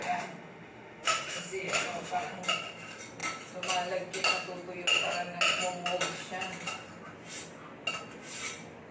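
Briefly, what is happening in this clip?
A metal utensil scraping and clinking against a stainless steel saucepan as thick cheese sauce is scraped out into a bowl, in irregular repeated knocks and scrapes.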